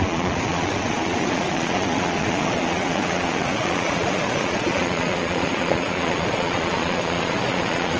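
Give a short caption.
Steady rush of turbulent water gushing out of a tunnel outlet and churning through rocky rapids.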